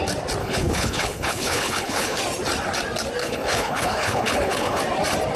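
A fish scaler scraping scales off the skin of a large trevally in quick, even strokes, about five or six rasps a second.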